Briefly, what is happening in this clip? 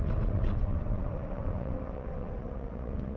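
Bicycle riding noise: wind buffeting the microphone and road rumble, with a humming whine that slowly rises in pitch as the bike gathers speed and falls away as it slows, and a few light knocks over bumps.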